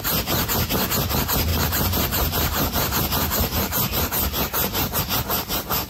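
Rapid rhythmic scratching, like fingernails rubbed back and forth on fabric, at about five strokes a second, starting and stopping abruptly.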